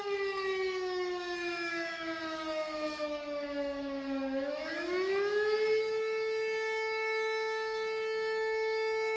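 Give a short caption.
Railway (PKP) warning siren wailing. Its tone holds.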